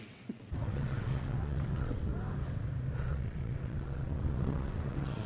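About half a second in, the sound jumps to a dense, steady low rumble of enduro motorcycle engines idling close by in a queue.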